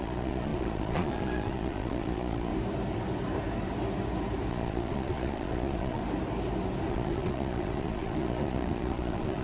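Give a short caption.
Commercial kitchen wok burners and exhaust hood running with a steady rush.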